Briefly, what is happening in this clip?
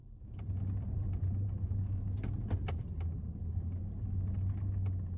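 Pickup truck being driven, heard from inside the cab.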